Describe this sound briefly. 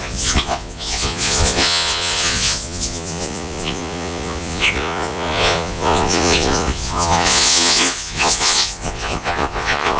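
A person slurping and chewing saucy stir-fried instant noodles close to the microphone: wet sucking and smacking in quick, irregular bursts.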